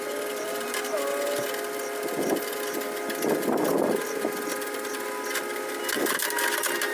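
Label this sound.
wire cutters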